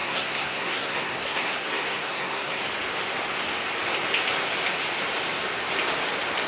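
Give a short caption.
Steady rain falling on garden foliage and roofs: an even hiss of many drops.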